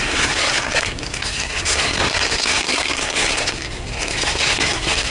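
Florist ribbon crinkling as hands pull and twist its loops into a pom-pom bow: irregular small crackles, a few sharper ones in the middle.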